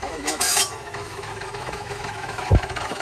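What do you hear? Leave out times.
Square steel tubing being handled on a stopped chop saw.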